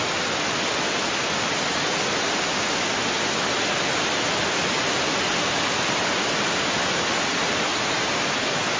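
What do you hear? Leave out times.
Waterfall pouring into a pool: a steady, even rush of falling water.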